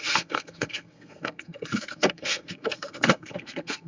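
A cardboard box being handled while a metal tin slides out of it: a quick run of short, irregular scrapes, rubs and taps of card on card and tin.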